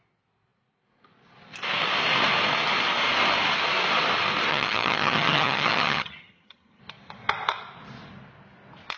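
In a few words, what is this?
food chopper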